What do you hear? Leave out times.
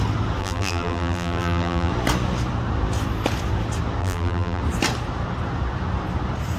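Tennis balls struck by rackets on an outdoor hard court.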